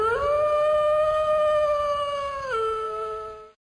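Wolf howling: one long call that rises in pitch at the start, holds steady, then drops lower near the end before cutting off.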